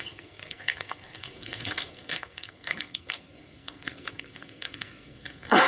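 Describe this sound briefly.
Light plastic clicks and crinkles as a child's fingers work open the small plastic toy capsule from a surprise egg and handle its wrapper.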